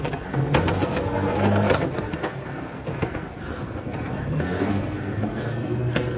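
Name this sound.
car engine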